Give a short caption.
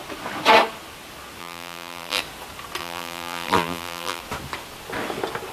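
Scattered knocks and footsteps on wooden boards.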